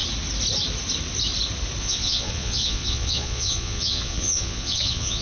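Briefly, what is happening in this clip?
Small birds chirping rapidly and irregularly in short high notes over a low steady rumble.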